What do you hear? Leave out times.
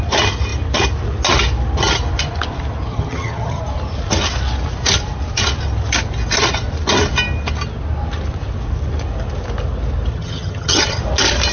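Sharp clicks and snaps in four short clusters of several each, over a steady low rumble, as a man works by hand among young corn plants.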